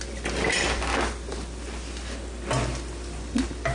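Bread slices frying in butter and oil with a faint sizzle, broken by a few short kitchen clicks and knocks, the sharpest just under a second in.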